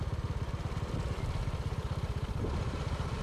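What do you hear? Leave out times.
Motorbike engine running close by.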